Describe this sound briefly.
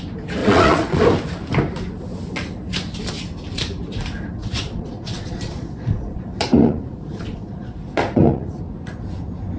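A small rubber super ball bouncing and skittering on a wooden floor, mostly light taps and clicks, with three louder thuds.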